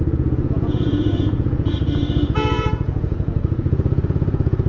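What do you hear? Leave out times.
Yamaha MT-15's single-cylinder engine running at low revs with a fast, even pulse as the bike rolls slowly.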